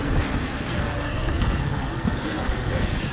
ambiente sonoro en el parque de la cuarta etapa de la esperanza en el que se realizan diariamente actividades recreo deportivas.
Villavicencio, Meta, Colombia